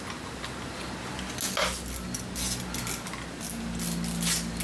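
Light metallic clicks and taps as a small steel dipstick-tube bracket and its bolt are handled and set in place against the engine block, one sharper click about two seconds in and a few quick ones near the end.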